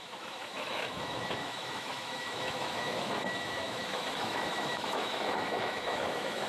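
Air-Dock inflatable boat lift inflating: its air blower runs with a steady whine over a crackling hiss of air being forced through the hoses into the flotation bags. The sound grows steadily louder.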